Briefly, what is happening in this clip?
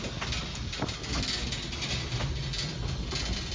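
Narrow-gauge railroad passenger car rolling along the track: a steady low rumble.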